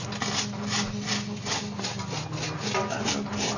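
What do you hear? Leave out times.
Nylon-bristled toothbrush scrubbing dried salt off a painted molded plastic card tray.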